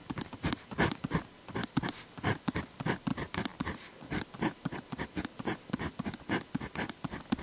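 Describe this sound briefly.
Ballpoint pen writing Japanese characters on paper, close up: a quick run of short scratching strokes and little taps.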